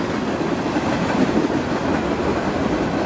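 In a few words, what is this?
freight train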